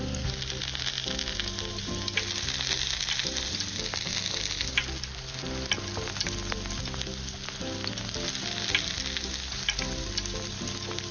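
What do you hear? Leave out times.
Tomato rings and a beaten egg mixture sizzling in oil in a tiny pan, a steady hiss with scattered small pops and crackles.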